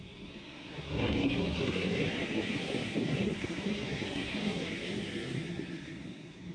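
Approaching Class 66 diesel locomotive running, heard as a steady rumble mixed with wind buffeting the microphone. The sound comes up sharply about a second in and eases near the end.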